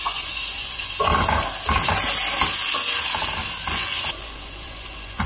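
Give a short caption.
Beef pieces sizzling in hot palm oil in a stainless steel pot, stirred with a silicone spatula that knocks and scrapes against the pot.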